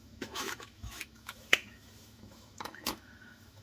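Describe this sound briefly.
Fountain pens being handled in a felt-lined pen tray: soft scattered rustles and taps as a pen is lifted out.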